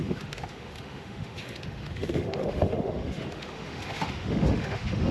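Water sloshing and swirling in a plastic gold pan dipped in a tub, with many small splashes and drips, during the final pan-out of sluice concentrates (black sands). The sloshing grows louder from about one and a half seconds in.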